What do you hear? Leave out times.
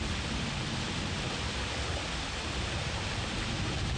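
Fujigata waterfall on a mountain stream: a steady rush of falling water, even and unbroken.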